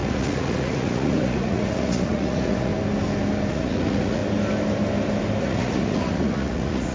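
Scania K230UB city bus heard from inside the passenger cabin while under way: a steady drone from its DC9 diesel engine and drivetrain, with road and tyre noise.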